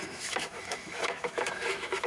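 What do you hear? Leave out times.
Irregular clicks, knocks and rattles of old rubber fuel hoses and plastic fittings being pulled loose and handled by gloved hands.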